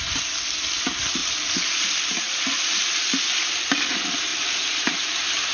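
Ginger-garlic paste frying with a steady sizzle in hot Dalda vanaspati with whole spices, in a large metal pot. A metal spatula stirring it scrapes the pot with short, irregular ticks.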